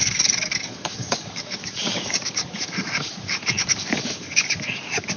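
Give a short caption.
Graphite pencil scratching faintly on paper in short sketching and shading strokes.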